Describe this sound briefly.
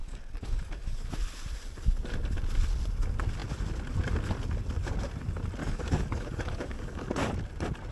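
Mountain bike riding down a rough, leaf-covered trail: a steady rumble of wind and tyre noise.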